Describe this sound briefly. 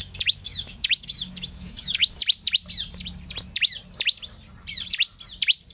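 Bar-winged prinia (ciblek) singing: quick runs of sharp, high chirps, each falling in pitch, broken by short pauses, with scattered sharp clicks between them.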